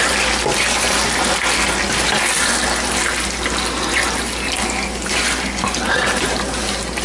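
Pork and green pepper frying in a skillet, a steady sizzle that slowly fades, with a plastic spoon stirring and knocking against the pan a few times.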